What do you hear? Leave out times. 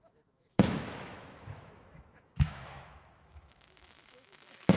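Aerial fireworks bursting overhead.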